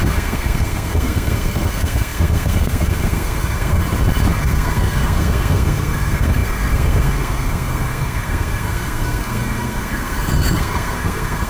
Binckhorstlaan, Den haag
Flag pole, contact microphones